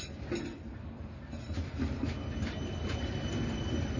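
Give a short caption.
Tram passing close by at low speed: a steady low rumble of steel wheels on the rails, with scattered clicks and rattles from the wheels and body.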